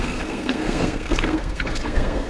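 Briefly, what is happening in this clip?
Wind rumbling on the microphone over a mountain bike rolling along a trail, with a few light clicks and rattles.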